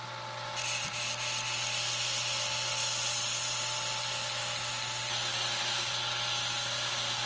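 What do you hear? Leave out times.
Belt grinder running slow with a 120-grit belt, its motor humming steadily.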